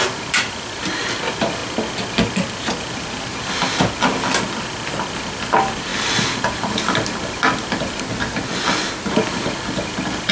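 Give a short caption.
Irregular small clicks and taps from hands and a screwdriver working on the plastic base and circuit board of a slow cooker, with a couple of sharper clicks among them.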